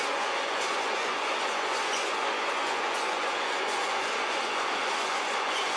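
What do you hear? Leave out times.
Freight train of container wagons passing close by at speed: steady noise of steel wheels rolling on the rails, with light clicking as the wheels cross rail joints.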